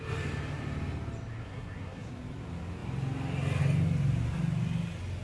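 A motor vehicle's engine running close by, a low rumble that starts suddenly a moment in, grows loudest around the middle and eases off near the end.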